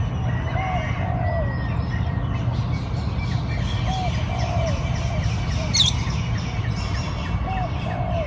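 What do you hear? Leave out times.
Morning chorus of birds calling in the trees.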